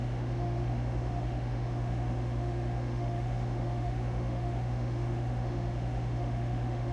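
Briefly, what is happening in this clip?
Steady low electric hum of a reef aquarium's running pump, with a few fainter steady tones above it over a light hiss.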